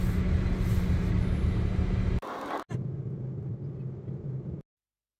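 A motor vehicle running, loud and steady with a low engine hum, cut off about two seconds in. A quieter stretch of vehicle hum follows, then the sound drops out completely near the end.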